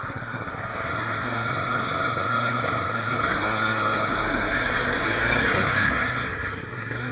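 A single-cylinder four-stroke ATV engine drives past close by and pulls away. Its sound builds over the first few seconds, peaks about six seconds in with a shift in pitch, then fades.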